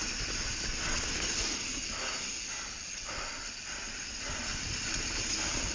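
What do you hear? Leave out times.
Bird Aeris mountain bike riding fast down a dirt trail: tyre rumble and chain and frame rattle, with sharp knocks over bumps.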